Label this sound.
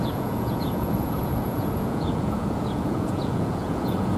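bird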